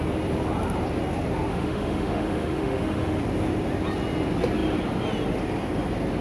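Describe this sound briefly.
Ferry engine running steadily with a constant low rumble and rush of water and wind as the boat pulls away from the pier.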